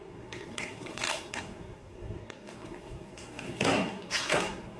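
Plastic packaging being handled: an anti-static bag and bubble wrap rustling and crinkling, with a few light clicks and taps. Two louder crinkling rustles come near the end.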